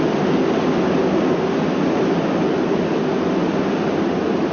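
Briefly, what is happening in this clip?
Stalled subway train standing at the platform, giving a steady loud rushing noise with a low hum.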